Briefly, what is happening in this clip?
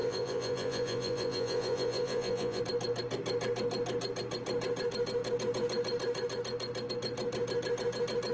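Machine tool running steadily, a constant whine with a fast, even rattle.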